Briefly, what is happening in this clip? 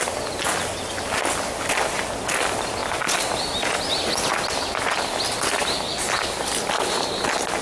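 Footsteps of a walker on a gravel path, a fast irregular run of crunches.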